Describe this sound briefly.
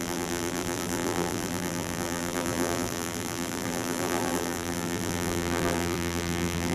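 Copper wire granulator running: a steady mechanical drone with hiss from its motor and cutting chamber as chopped copper granules feed onto the separator tray.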